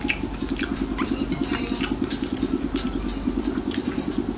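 A steady machine hum pulsing evenly about eight times a second, with scattered small clicks and smacks from eating rice and fish by hand off a plate.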